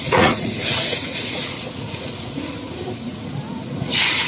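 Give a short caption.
Hot oil sizzling in a wok as ginger, garlic and chili go in.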